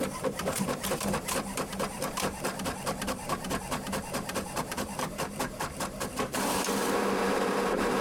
Sound effects > Objects / House appliances
HP Printer - Printing 3
Recorded on TASCAM - DR-05X; My HP printer at home, printing.
print, printer, hp, printing